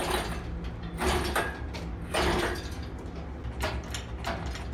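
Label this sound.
engine hoist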